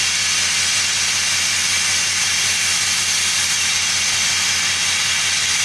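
Standing Garratt steam locomotive letting off a steady, loud hiss of steam, over a fast, even low pulsing.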